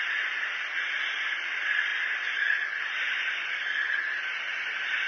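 Steady hiss of radio static, narrow and thin like an open radio channel with nobody talking.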